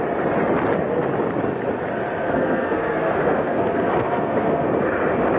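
Steady wind rush on the microphone with road and engine noise from a moving motor scooter.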